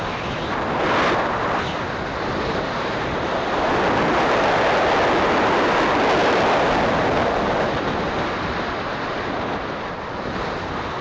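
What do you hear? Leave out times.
Loud wind buffeting on an action camera's microphone in a moving vehicle, mixed with road and engine noise.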